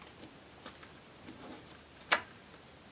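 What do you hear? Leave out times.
Fingers pressing and poking clear glitter slime, giving irregular sharp sticky clicks and pops as air pockets in the slime burst, a few of them notably loud.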